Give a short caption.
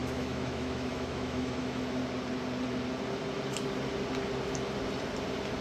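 Steady hum and hiss of a running appliance.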